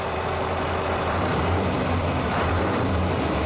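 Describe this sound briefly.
Scania V8 diesel truck engine running with a steady, even low note.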